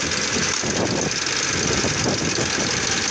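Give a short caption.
Farm tractor's diesel engine running steadily under load while it drives a PTO-powered mini round baler through straw.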